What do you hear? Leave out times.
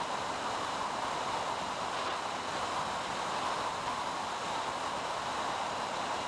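Wind rush and the hum of the SkyHunter's electric motor and propeller, picked up by the plane's onboard microphone.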